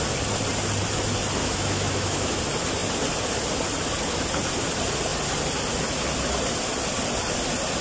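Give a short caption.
Small waterfall, two thin streams splashing steadily into a shallow rock pool: an even, unbroken rush of falling water, high and hissy.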